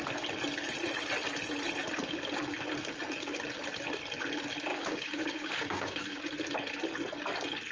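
Water running steadily, as from a tap or hose, with a few light knocks and splashes.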